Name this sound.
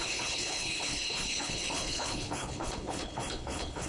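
power hammer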